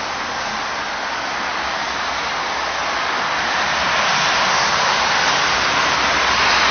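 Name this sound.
traffic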